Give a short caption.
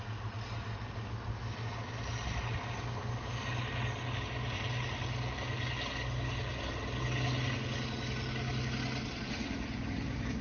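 Class 52 'Western' diesel-hydraulic locomotive D1015 working hard under power with its twin Maybach diesel engines, a loud low drone.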